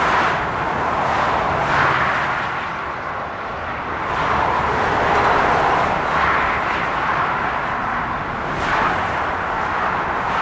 Pont sur, Mouxy, France - Fureur
La fureur de la circulation automobile sur l'A41 depuis le pont de Mouxy, micros orientés vers le Sud. Je m'étais allongé sur le trottoir pour protéger les micros du vent du Nord, ce qui a inquiété à juste titre un cycliste de passage, nous avons beaucoup parlé des bruits, cette autoroute est quand même une énorme nuisance pour le voisinage, quand on a connu comme c'était avant il y a de quoi se poser des questions.
Auvergne-Rhône-Alpes, France métropolitaine, France